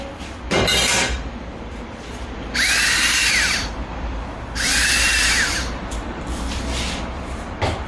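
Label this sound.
electric motor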